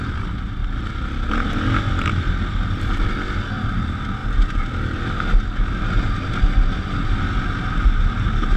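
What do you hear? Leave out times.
Dirt bike engine running under way over a rough dirt trail, with wind noise on the microphone.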